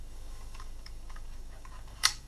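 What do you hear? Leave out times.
Handling noise from a large plastic scale model being turned over and moved about on a cutting mat.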